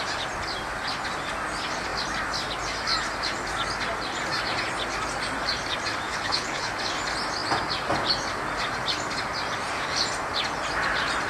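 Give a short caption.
Eurasian tree sparrows chirping.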